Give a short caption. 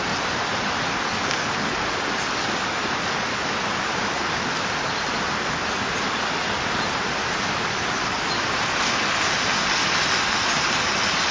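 Beef burger patties sizzling in a pan over an open wood fire.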